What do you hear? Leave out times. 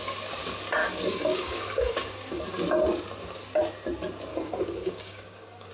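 Wooden spoon stirring chicken and tomato-garlic puree in a clay handi.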